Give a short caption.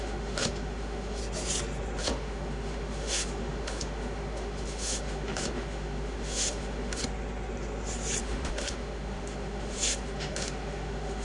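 Magic: The Gathering trading cards being slid and flicked one at a time from the front to the back of a small stack in the hand.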